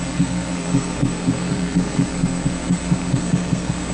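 Soft, muffled low knocks on the desk from working the computer while painting, about three to four a second and quickening after the first second, over a steady electrical hum and faint hiss.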